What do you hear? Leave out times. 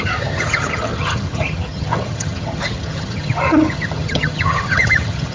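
A flock of Muscovy ducks foraging, giving scattered short, soft calls.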